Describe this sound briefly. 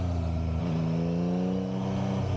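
Yamaha Tracer 9 GT's 890 cc three-cylinder engine heard from on board while riding.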